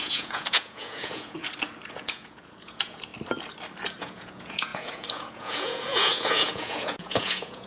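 Close-miked eating sounds: wet chewing, smacking and sucking as braised pork backbone meat is gnawed off the bone, with many small clicks and a louder stretch about five seconds in.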